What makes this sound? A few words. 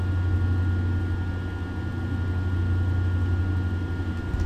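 hum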